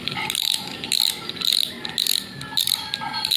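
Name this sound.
fishing reel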